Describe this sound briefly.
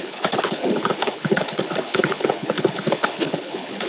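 Typing on a computer keyboard.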